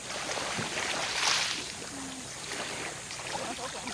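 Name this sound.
waves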